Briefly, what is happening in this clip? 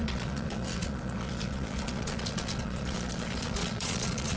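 Crunchy chewing of Caesar salad and crinkling of the plastic salad-kit bag, as small scattered clicks with a few louder crackles. A steady low hum runs underneath.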